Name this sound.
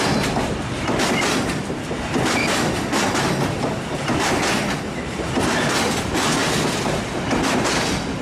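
freight train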